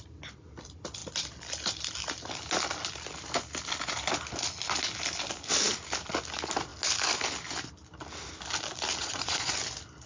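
Plastic shrink-wrap crinkling and tearing as it is peeled by hand off a Blu-ray case, in irregular crackles with a few short pauses.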